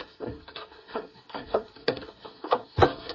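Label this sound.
cow hooves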